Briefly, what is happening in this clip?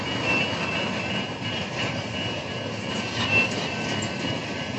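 BNSF intermodal freight train's flatcars, loaded with truck trailers, rolling slowly over a road crossing: a steady rumble and rattle of steel wheels on rail, with a few sharp clunks.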